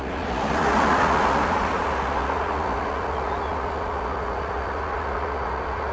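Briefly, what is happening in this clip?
Norfolk Southern diesel locomotives idling at the head of a standing freight train, a steady hum of several tones over a low throb.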